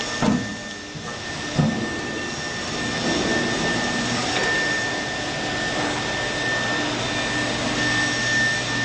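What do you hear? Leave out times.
Five-axis CNC router's spindle running with a steady high whine while its cutter carves a head-shaped block, a hiss of cutting under it. A few short knocks come through as the head moves around the piece.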